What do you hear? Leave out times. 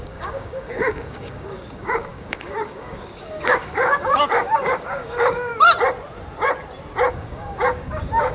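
A dog barking repeatedly.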